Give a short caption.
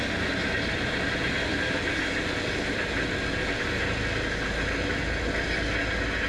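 Diesel engine of heavy earthmoving machinery running steadily.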